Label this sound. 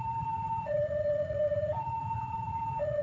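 crossing alarm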